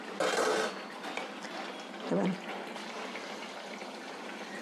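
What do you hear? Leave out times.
Sweet rice-and-banana appams deep-frying in oil in a pan: a steady sizzle and bubbling. A few louder metal clatters of a slotted spatula against the pan come through it.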